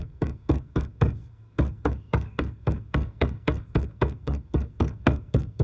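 Rubber mallet pounding paper laid over flowers on a wooden table, hammering the petals to print their colour: a steady run of dull strikes at about four a second, with a short break about one and a half seconds in.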